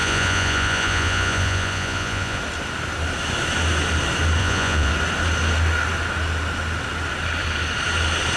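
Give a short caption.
Sea waves breaking and washing over a rocky shore.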